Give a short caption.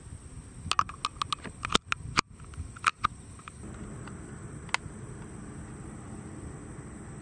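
Sharp metallic clicks as the Benelli R1 semi-automatic .30-06 rifle is handled and loaded.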